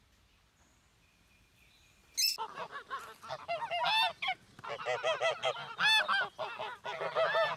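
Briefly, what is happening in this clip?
A flock of geese honking.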